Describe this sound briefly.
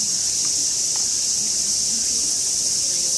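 Summer cicadas buzzing in a dense, continuous chorus: a loud, high, even hiss that holds steady without a break.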